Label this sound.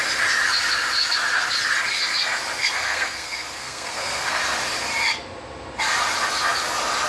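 air gun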